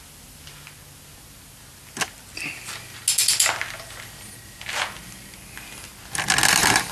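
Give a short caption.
Ratcheting torque wrench tightening the oil pump bolt to 65 ft-lb: short runs of quick ratchet clicks with single clicks in between.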